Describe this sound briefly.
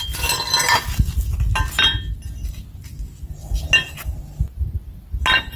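Machined metal parts clinking against each other and on stone as they are pulled apart and set down: a few separate sharp clinks with a short metallic ring.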